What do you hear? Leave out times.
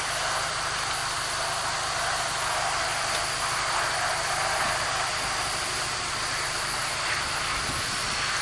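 Tractor engine running with a hay baler hitched behind.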